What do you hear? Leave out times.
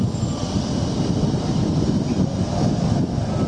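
Low-floor articulated tram rolling close by through a tight turning loop: a steady rumble of wheels on the rails, with faint high tones from the wheels on the curve coming and going above it.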